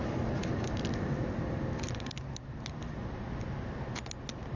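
Outdoor traffic rumble, low and steady, easing off about two seconds in, with a scatter of sharp clicks after that.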